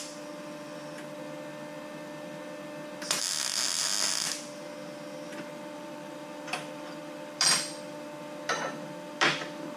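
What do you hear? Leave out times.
PrimeWeld Mig180 MIG welding arc.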